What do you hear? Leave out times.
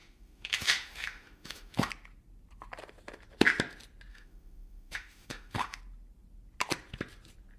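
Small objects rattling and tumbling inside a plastic bottle, in irregular bursts of clatter and sharp clicks with short gaps between.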